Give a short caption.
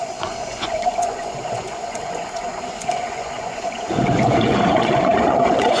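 Scuba regulator breathing underwater.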